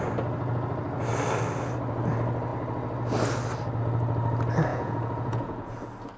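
Yamaha MT-125's single-cylinder engine idling with a steady low hum, stopping about five and a half seconds in. Several loud breaths from the rider land on the helmet microphone over it.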